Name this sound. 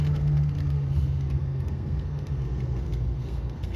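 car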